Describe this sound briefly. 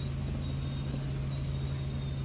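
Helicopter in steady cruising flight, heard from inside the cabin: a loud, unchanging low drone of rotor and engine with a thin high whine over it.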